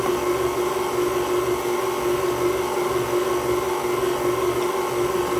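KitchenAid stand mixer's motor running steadily, its flat paddle beating a thick cream cheese and powdered sugar icing in the steel bowl. The hum holds one even pitch throughout.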